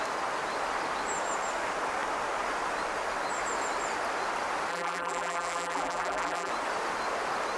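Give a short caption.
Steady rush of the Azusa River, a shallow mountain river running over stones, with small birds giving short, high chirps now and then.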